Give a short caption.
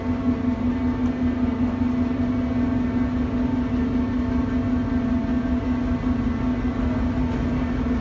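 Earthquake shake table running under a concrete building model: a loud, steady machine hum with a fast low rattle of the vibrating table and model underneath.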